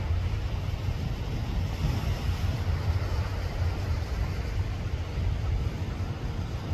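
Steady wind rumbling over the microphone on the open deck of a cruise ship at sea, with the wash of the sea beneath it.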